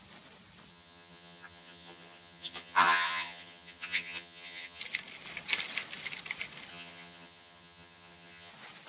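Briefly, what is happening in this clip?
Aluminium drinking bottle being handled.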